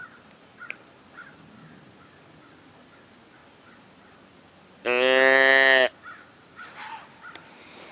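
A hand-held deer call blown once about five seconds in: a loud, steady-pitched bleat lasting about a second, used to call to the deer in view. Faint small chirps and some light rustling are heard around it.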